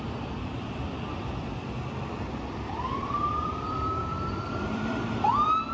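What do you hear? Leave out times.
Fire apparatus engines and road noise rumbling for most of the time.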